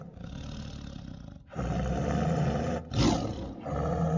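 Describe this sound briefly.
Tiger roaring repeatedly.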